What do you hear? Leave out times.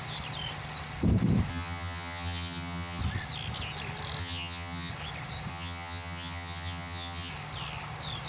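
A songbird singing a continuous run of quick, sweeping high chirps. A few low thumps break in.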